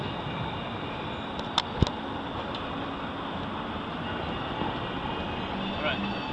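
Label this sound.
street traffic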